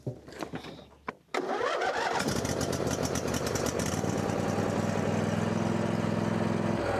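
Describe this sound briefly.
A Craftsman riding mower's 24 hp two-cylinder 724 cc engine is cranked from a lithium battery through jumper cables. After a few faint clicks.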